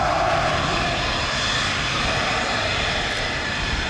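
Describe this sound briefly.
Fighter jet engines running.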